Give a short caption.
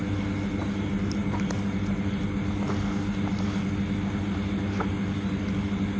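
A steady machine-like hum with a low drone, broken only by a few faint ticks.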